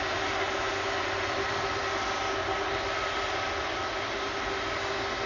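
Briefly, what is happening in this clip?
Airbus Beluga XL's twin Rolls-Royce Trent 700 turbofan engines running at taxi power as the aircraft rolls past, a steady jet rumble and hiss with several whining tones, growing slightly quieter.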